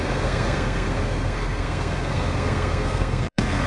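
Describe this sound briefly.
Semi-truck diesel engines running at low speed as tractor-trailers pull slowly past, a steady low rumble.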